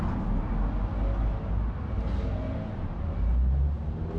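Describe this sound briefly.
Street traffic: cars driving past with a steady low rumble of road noise.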